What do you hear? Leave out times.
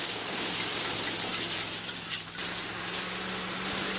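Military Humvee's V8 diesel engine running steadily as the truck drives across a loose gravel bar, its big tyres crunching over the stones.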